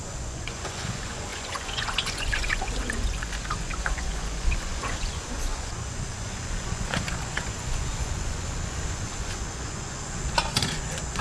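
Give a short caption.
Water splashing and trickling in a large metal bowl as chicken eggs are rinsed by hand.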